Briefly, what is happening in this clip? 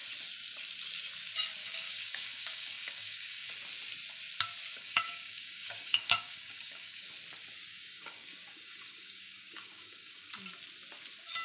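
Food sizzling on a tabletop grill plate: a steady frying hiss, broken by a handful of sharp clicks of utensils against the plate.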